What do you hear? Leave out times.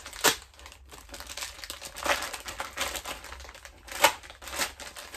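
Plastic bags crinkling and rustling on and off as garments are pulled from them and handled, with a few sharper, louder crackles.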